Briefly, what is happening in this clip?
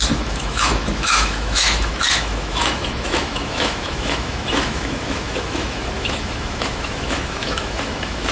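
Close-miked food handling and eating sounds.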